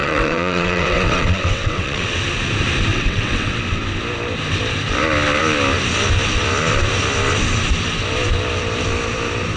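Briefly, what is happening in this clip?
Dirt bike engine heard from the onboard camera, revving up and falling back again and again through the gears at race speed, with wind noise and knocks from the rough track.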